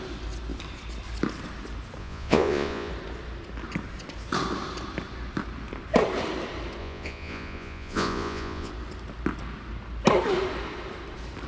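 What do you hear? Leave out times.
Tennis rally.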